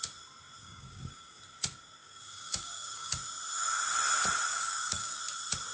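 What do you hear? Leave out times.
Butane gas hissing out of an unlit brass torch nozzle on a butane canister, a steady hiss with a whistling tone.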